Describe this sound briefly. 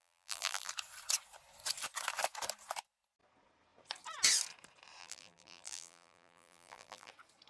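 A car tyre rolling over and crushing balloons filled with water beads and water, in several short bouts of crackling and sharp pops, with silent gaps between them.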